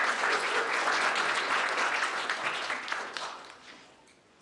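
Audience applauding, a dense patter of many hands clapping that dies away after about three and a half seconds.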